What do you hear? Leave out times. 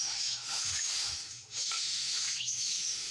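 Water splashing and sloshing in a shallow clay water dish as it is handled and scrubbed, coming in spells of hiss with short gaps between them.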